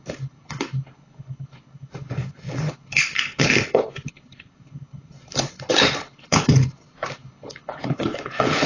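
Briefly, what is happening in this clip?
Cardboard trading-card box being torn open by hand.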